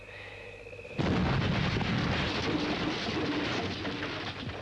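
Steady chirring of insects and frogs, then about a second in a sudden loud explosion that rumbles and slowly dies away.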